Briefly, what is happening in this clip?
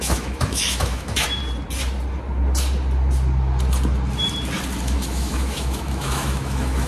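Foil-faced insulation boards crinkling, scraping and knocking as they are handled and stacked.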